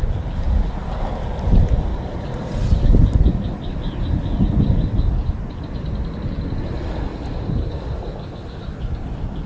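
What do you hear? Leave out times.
Pondside outdoor ambience.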